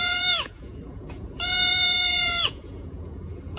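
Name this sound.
cat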